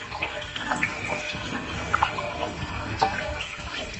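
Water poured from a plastic jug into a steel pot of gram-flour and yogurt batter while a wooden spoon stirs it: faint sloshing and splashing with small scattered clicks of the spoon.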